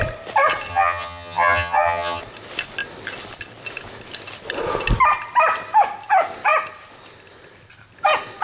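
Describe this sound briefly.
Beagle hounds baying on a rabbit's scent line in a field trial.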